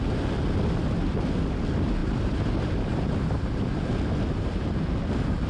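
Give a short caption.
Steady low wind rumble buffeting the microphone of a moving car, mixed with road noise.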